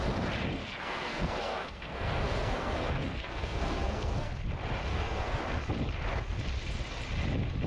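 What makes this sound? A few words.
skiing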